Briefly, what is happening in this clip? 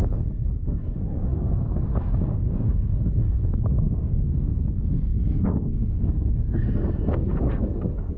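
Wind buffeting the camera microphone: a continuous low rumble that rises and falls with the gusts.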